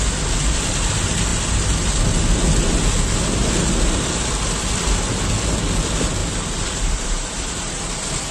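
Heavy rain falling on a car's roof and windshield, heard from inside the car as a steady, dense noise with a strong low rumble.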